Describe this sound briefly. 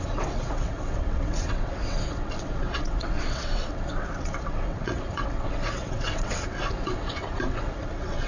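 Close-up eating sounds: a person chewing and biting chicken curry and rice eaten by hand.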